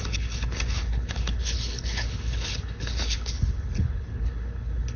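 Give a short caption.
Small scissors snipping notches into 65-pound cardstock at the score lines: short crisp cuts in several irregular runs with pauses between them, over a steady low room hum.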